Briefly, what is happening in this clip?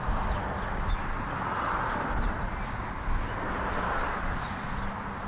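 Outdoor ambience.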